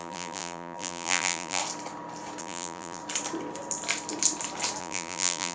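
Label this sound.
candy wrapper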